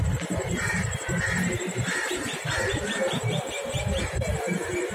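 A bird chirping a rapid run of short high notes, a little over two seconds in, over a steady low rumble, with a single sharp knock about four seconds in.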